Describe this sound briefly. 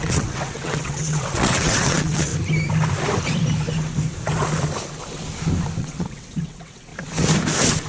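A canoe being dragged through a shallow, overgrown creek: grass, brush and ferns swish and scrape against the hull and the camera, with sloshing water and steady low rumbling handling noise on the microphone.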